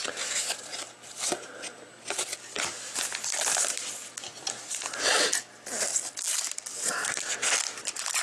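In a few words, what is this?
foil wrapper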